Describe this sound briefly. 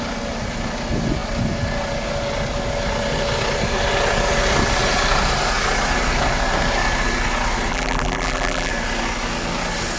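Mercedes-Benz Actros 2645 truck's diesel engine idling: a steady low rumble with a faint steady whine over it.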